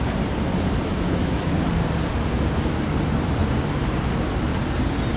Escher Wyss, Zürich, Sound and the City - Sound and the City #07
Die Rangierlok eines schweren Güterzuges, bizarr in dieser Umgebung eines der verkehrsreichten Plätze in Zürich, überdeckt kurzzeitig den Automobilverkehr, potenziert noch durch die Fahrbahngeräusche, die sich von der darüberliegenden Hochstrasse vielfach an den Fassaden der umliegenden Gebäude brechen. Ein paar Schritte entfernt ein Trinkwasserbrunnen: nichts ist davon zu hören. Auch die Menschen, die sprechend vorbeigehen oder in den umliegenden Gartenrestaurants sitzen: sie bleiben stumm.
Art and the City: Los Carpinteros (Catedrales, 2012)
Zurich, Switzerland, 3 September 2012, 15:30